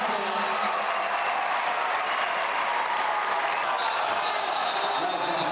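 Crowd noise in an indoor arena: a steady, loud din of many voices talking and calling out at once, with no pauses.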